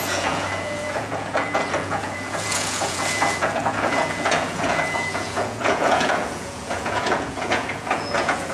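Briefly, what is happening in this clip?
Demolition of a wood-frame house by heavy machinery: a diesel engine runs steadily under irregular cracking and crunching of splintering timber and debris.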